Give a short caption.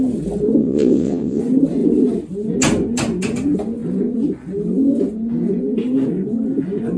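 A loft full of racing pigeons cooing continuously, many low coos overlapping.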